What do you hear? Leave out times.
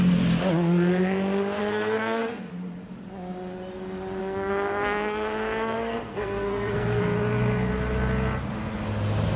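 Inline-four sport motorcycles, among them a Suzuki GSX 650F and a Honda CBR 600F, accelerating hard away one after another.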